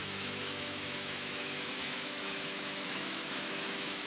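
Water jets of an automatic motorcycle wash booth spraying over a motorcycle: a steady hiss.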